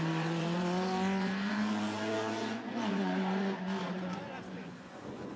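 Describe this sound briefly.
Alfa Romeo saloon race car's engine revving hard and lifting off over and over as it weaves through a slalom of cones, its pitch climbing and dropping with each burst of throttle.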